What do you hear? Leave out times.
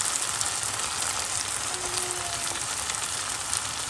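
Onions, tomatoes and green chilies sizzling as they fry in a stainless steel pot while a wooden spatula turns them.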